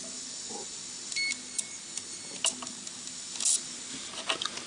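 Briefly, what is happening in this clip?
Yamaha DVD-E600 DVD player's disc drive mechanism, heard close up, making irregular sharp clicks and ticks.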